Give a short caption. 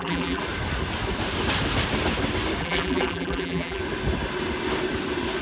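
Freight train's gondola wagons rolling past at close range: a steady rumble with the wheels clattering rhythmically over the rail joints.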